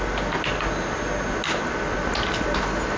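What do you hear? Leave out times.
Computer keyboard typing: faint key clicks in quick runs, with short pauses between the runs.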